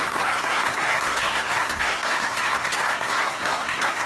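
Audience applauding, a dense, steady round of clapping from many hands.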